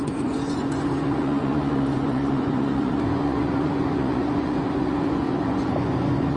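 Large steel pot of salted water with basmati rice and whole spices at a rolling boil: steady bubbling over a low, even hum, with a light click or two near the start.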